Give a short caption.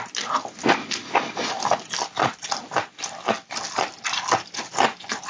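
Close-miked eating.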